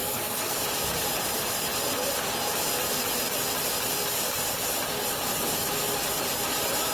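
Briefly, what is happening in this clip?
Fiber laser cutting machine cutting sheet metal: a steady hissing rush of assist gas from the cutting head as it works, with the machine running underneath, unbroken throughout.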